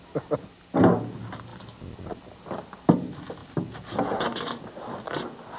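Garden digging: a long-handled tool working soil and weeds, giving irregular scrapes and knocks, the sharpest knock about two and a half seconds in.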